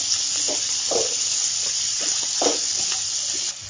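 Chopped onions sizzling in hot oil in a kadhai, stirred with a wooden spatula that scrapes through them about twice a second. The sizzle drops abruptly near the end.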